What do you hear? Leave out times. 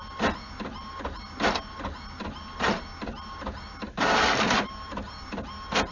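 Printer running through a print cycle.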